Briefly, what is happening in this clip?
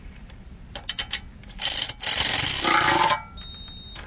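Ratchet wrench and socket on a nut, metal clinking and clicking in short bursts.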